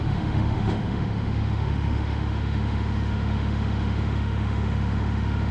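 Engine of a Wolwa 3-ton ride-on tandem road roller running steadily as the roller drives, with a low, even hum. A short click about a second in.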